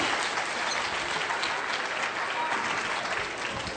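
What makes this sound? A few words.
crowd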